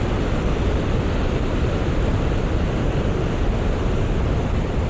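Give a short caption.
Lower Düden Waterfall, the Düden River pouring over a sea cliff: a loud, steady, powerful rush of falling water.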